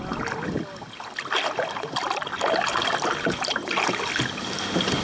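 Kayak paddle dipping into calm river water, with irregular splashes and drips of water.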